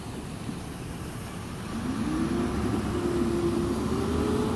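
A motor vehicle's engine running over a steady low rumble, its note coming in about two seconds in and rising slowly in pitch as it gets louder.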